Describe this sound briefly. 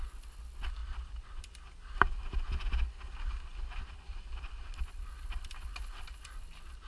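Mountain bike ridden over a forest trail.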